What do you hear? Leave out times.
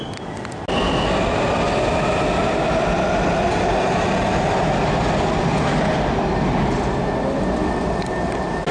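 Washington Metro subway train running into an underground station: a loud, steady rumble of wheels and running gear with high whining tones over it. The sound changes abruptly a few times.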